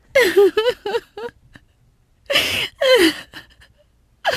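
A woman sobbing: three short bouts of broken crying with falling pitch, separated by brief pauses.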